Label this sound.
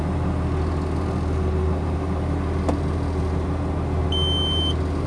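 crane alarm beeper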